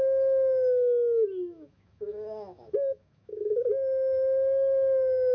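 Puter pelung (Barbary dove) cooing: two long drawn-out coos, each held on one steady pitch for about two seconds before sliding down, with a few short broken notes between them.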